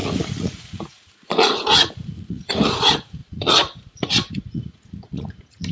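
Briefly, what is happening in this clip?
Metal spatula stirring and scraping curry ingredients frying in a wok.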